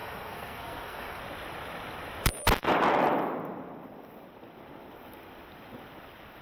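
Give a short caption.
A steady rushing noise like wind on the microphone.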